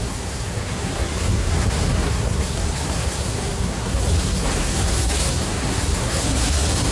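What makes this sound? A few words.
ambient noise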